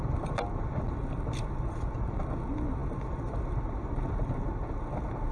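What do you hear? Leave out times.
Car driving slowly over a rough, stony dirt track, heard from inside the cabin: a steady low rumble of engine and tyres.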